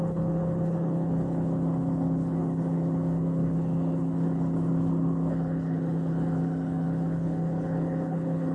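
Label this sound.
boat engine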